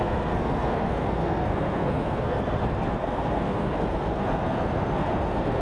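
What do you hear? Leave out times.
Steady rush of airflow over a wing-mounted camera, mixed with the engine drone of a Cessna 172R flying on final approach at reduced power.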